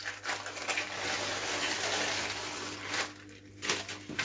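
Paper and plastic rustling and crinkling as hands peel a sheet of brick pastry with its paper liner off the stack in its plastic packet, pausing briefly a little after three seconds in.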